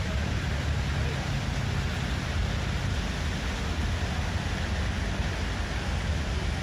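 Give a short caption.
Steady rushing splash of a large fountain's jets falling into its stone basin, over a constant low rumble.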